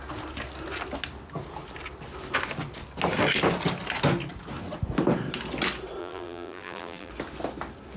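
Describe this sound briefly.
Footsteps and scuffs over a debris-strewn floor, with irregular knocks and scrapes.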